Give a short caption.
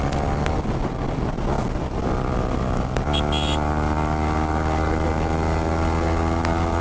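Sport motorcycle's engine running at steady high revs at highway speed, heard from the rider's seat with wind rushing past the microphone. The engine note holds steady for long stretches and shifts a few times.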